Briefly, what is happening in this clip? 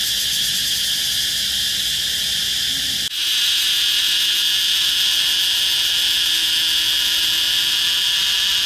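Cicada singing.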